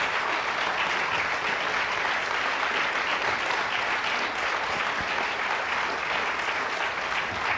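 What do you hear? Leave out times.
Audience applauding.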